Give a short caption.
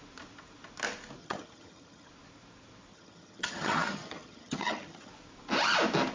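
Plastic clicks, knocks and clatter from an HP DeskJet all-in-one printer's lid and access door being handled: a string of separate sharp knocks.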